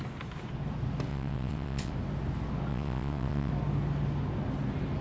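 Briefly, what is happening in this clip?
Supermarket interior ambience.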